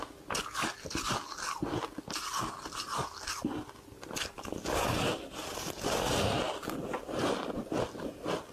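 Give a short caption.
A person biting and chewing a block of white ice close to the microphone: a dense run of crunching and crackling as teeth break the ice.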